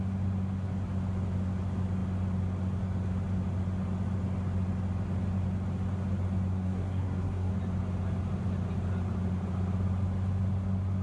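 Cessna 182T's Lycoming IO-540 six-cylinder engine and propeller running steadily in cruise power, a constant low drone heard inside the cabin.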